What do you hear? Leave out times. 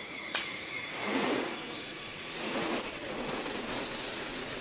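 Steady, high-pitched drone of rainforest insects, with repeated rushing swishes of a male magnificent riflebird's wings during its courtship display.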